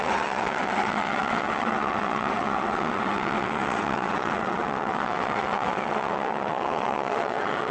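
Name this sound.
road traffic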